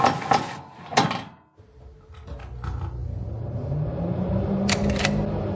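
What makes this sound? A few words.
machine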